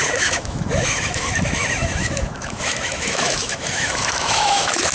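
Hooked largemouth bass splashing and thrashing at the water's surface beside an aluminium canoe as it is reeled in, loudest about four and a half seconds in.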